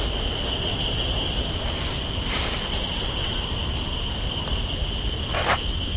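Insects droning in a steady, continuous high-pitched buzz, with a brief sharp sound about five and a half seconds in.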